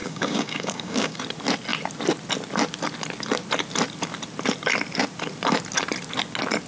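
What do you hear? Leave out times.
Chewing of nama habutae mochi, a soft rice cake, topped with chopped walnuts: a steady run of small crunches as the nut pieces are bitten down.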